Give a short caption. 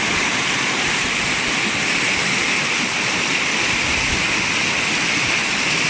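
Fast-flowing spring-fed river rushing over rocks in whitewater: a steady, even rush.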